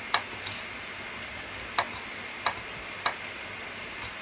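Computer mouse button clicking as dialog buttons are pressed: a handful of sharp single clicks, irregularly spaced about half a second to a second and a half apart, over a faint low hum.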